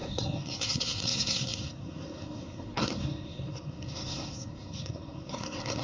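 A small glass jar of glass beads and a paper label being handled on a table: a rustling scrape about a second in, a single sharp click about three seconds in, then a sheet of lined paper rustling near the end.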